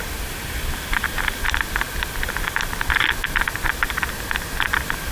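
Underwater clicking and ticking as a bucktail jig is bounced and dragged over a bed of mussel shells: many sharp, irregular clicks starting about a second in and bunching most thickly midway, over a steady hiss.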